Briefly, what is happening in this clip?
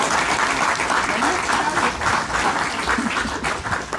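Audience applauding in an auditorium.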